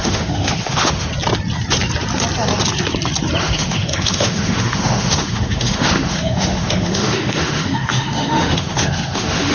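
Footsteps of a person walking on a rough dirt road, a quick regular series of short scuffing steps over a low steady background noise.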